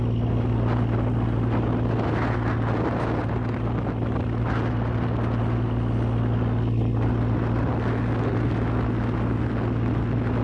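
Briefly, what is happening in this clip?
Steady drone of a boat's engine.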